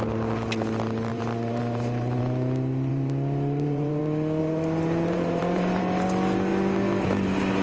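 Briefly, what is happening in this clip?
Citroën Saxo VTS's 1.6-litre four-cylinder engine at full throttle, heard from inside the cabin on track.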